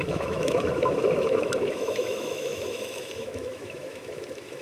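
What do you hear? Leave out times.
Scuba regulator breathing underwater.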